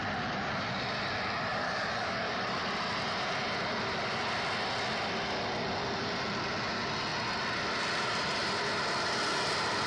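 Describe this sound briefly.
AV-8B Harrier jump jet's Pegasus turbofan running loud and steady as the jet hovers: a dense jet roar with a layered high whine.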